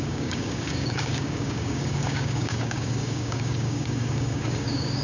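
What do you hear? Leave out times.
Steady low hum and rumble of a supermarket floor, with scattered short clicks as plastic-wrapped cheese packs and the wire shopping cart are handled.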